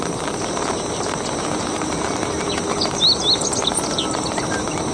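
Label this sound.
bird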